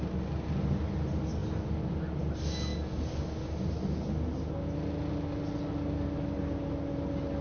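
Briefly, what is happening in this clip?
Scania L94UB single-decker bus on the move, heard from inside: the steady rumble of its five-cylinder diesel engine and the road, with a few clicks and rattles.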